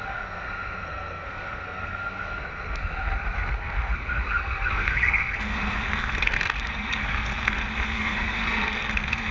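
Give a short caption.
Axial Wraith RC rock crawler's electric motor and gears whining steadily, heard close up from on board, with knocks and scrabbling as it climbs over loose dirt and stones.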